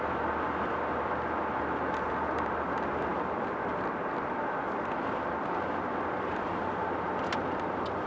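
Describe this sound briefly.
Steady road and engine noise inside a moving car's cabin: tyre roar over a low engine hum.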